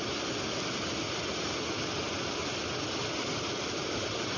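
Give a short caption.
Steady roar of rushing river water, an even rush strongest in the low-middle range.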